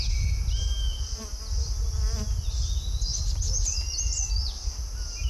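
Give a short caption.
Forest ambience: a steady high insect drone with a fast pulse.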